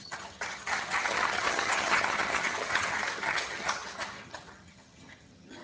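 Audience applauding, building up about half a second in and dying away, then cutting off abruptly to silence near the end.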